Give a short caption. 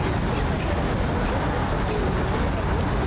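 City street ambience.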